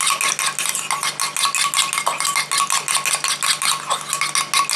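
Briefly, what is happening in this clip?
Small wire whisk stirring a liquid in a stainless steel bowl: faint, rapid light clicking of the wires against the metal.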